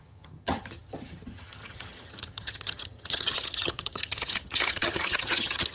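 Shiny Panini Prizm trading-card pack being torn open by hand. A few light handling clicks come first, then dense crinkling and tearing of the wrapper through the second half.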